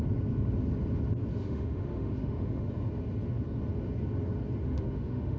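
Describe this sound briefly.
Cabin noise of a Boeing 737 MAX 8 at the window over its CFM LEAP-1B engine, running at low taxi thrust: a steady deep rumble with a faint steady hum. A few light clicks sound over it.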